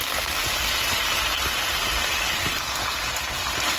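Chicken and vegetables sizzling in a hot wok as boiled spaghetti is tossed in with tongs and a spatula, a steady frying hiss. A sharp click comes about half a second in.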